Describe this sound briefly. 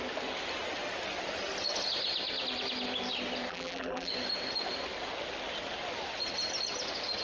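Small songbirds chirping in quick, rapid-fire trills.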